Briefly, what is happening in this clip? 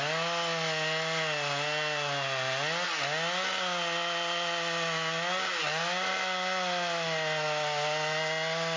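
Husqvarna 357XP two-stroke chainsaw revving up and cutting into the trunk of a rotten white fir at high revs.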